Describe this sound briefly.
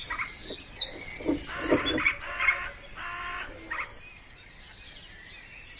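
Morning chorus of many songbirds singing at once: fast high trills and chirps overlapping throughout.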